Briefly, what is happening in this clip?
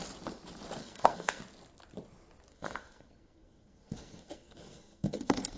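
Packaging rustling and crinkling, with handling knocks, as coiled power cables and accessories are lifted out of a foam insert in a cardboard box. It comes in irregular bursts.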